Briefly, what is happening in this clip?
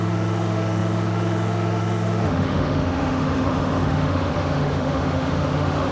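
Airboat's engine and air propeller running at a steady drone.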